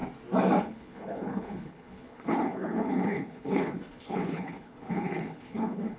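Dogs growling in repeated short bursts while play-fighting.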